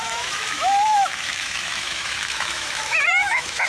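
Splash-pad water spraying and splashing as a steady hiss behind children's voices.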